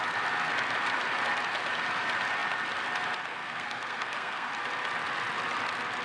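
Empty model coal hopper cars rolling past on model railroad track: a steady rush of small metal wheels on the rails with faint clicking.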